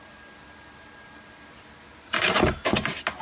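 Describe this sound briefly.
Handling noises: scattered small clicks, taps and rattles as a plastic charger plug is pushed into a wall socket and its cable moved about.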